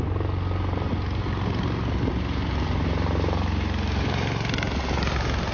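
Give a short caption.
MV-22 Osprey tiltrotor flying low overhead in helicopter mode, its proprotors giving a deep, steady beat over turbine noise.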